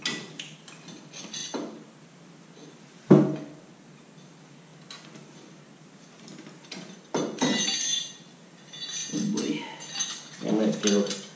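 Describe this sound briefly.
Small metal clinks and taps of brake caliper bolts and hardware being handled and fitted, scattered and irregular.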